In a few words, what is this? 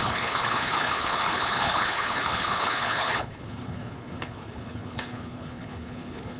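heat gun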